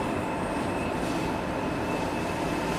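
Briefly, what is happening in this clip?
Heritage diesel locomotive running, a steady humming engine note with a higher whine above it, slowly fading.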